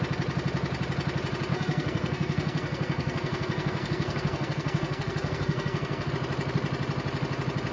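Small engine of an outrigger fishing boat (bangka) running steadily underway, with a fast, even pulse.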